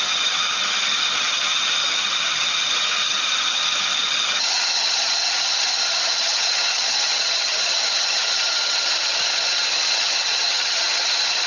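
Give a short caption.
Steady high-pitched turbine whine over a rushing of air, typical of a jet aircraft's engine running on the ground.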